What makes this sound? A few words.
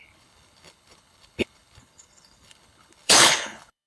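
rifle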